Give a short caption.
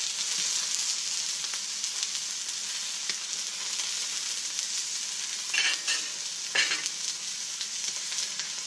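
Boneless, skinless chicken breasts sizzling on a hot Blackstone flat-top griddle.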